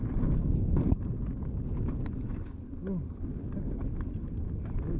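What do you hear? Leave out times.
Wind buffeting the microphone over the rolling noise of a mountain bike's tyres on a dirt trail at speed, with a few sharp knocks as the bike rattles over bumps.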